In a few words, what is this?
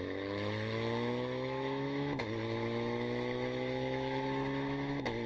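motorcycle engine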